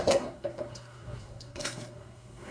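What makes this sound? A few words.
pan and utensils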